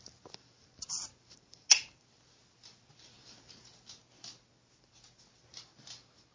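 A Border Collie's claws ticking and pattering on a laminate floor as it moves and turns, with two louder sharp knocks or rustles in the first two seconds.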